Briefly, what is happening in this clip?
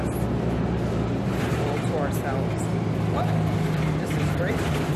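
City bus engine running with a steady low drone, heard from inside the passenger cabin while the bus is under way.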